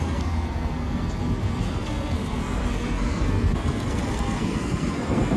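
Street traffic: cars and a van passing on a busy road, a steady mix of engine rumble and tyre noise.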